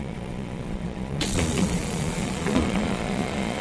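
Siemens C651 train standing at the platform with a steady hum, its doors sliding open about one and a half seconds in with a hiss lasting over a second, and a knock as the hiss starts and again as it stops.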